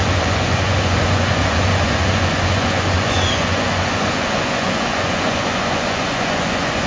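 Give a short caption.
Freight train of loaded hopper cars rolling across a high steel trestle bridge, a low rumble under a steady rushing noise.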